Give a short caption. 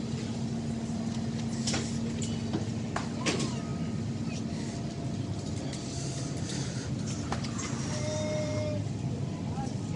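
Supermarket background: a steady low hum along a refrigerated aisle, with scattered faint voices.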